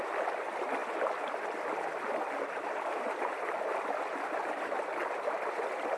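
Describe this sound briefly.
A small stream running steadily, with an even, unbroken rush of water.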